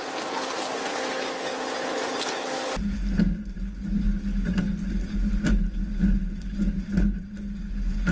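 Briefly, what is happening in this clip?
Fishing boat at sea.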